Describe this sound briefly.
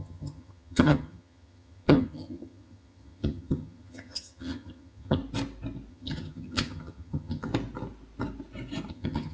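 Plastic pry picks working around the edge of an iFLYTEK AINOTE Air 2 e-ink tablet's glued screen: scattered clicks, scrapes and crackles of adhesive letting go, with a few sharper snaps, as the screen is prised off the back housing.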